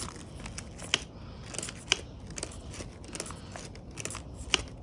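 Folded origami paper crinkling and clicking as it is handled in the fingers, with several sharp, separate ticks.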